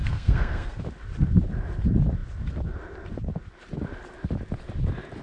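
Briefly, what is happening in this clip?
Footsteps trudging through deep, wet, heavy snow, a soft thump with each step, over a low rumble of wind on the microphone.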